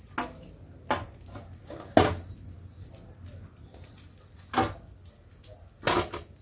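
Short, separate rustles and crunches of a sack being handled on dry leaf litter, about five in all, the loudest about two seconds in, over a low steady hum.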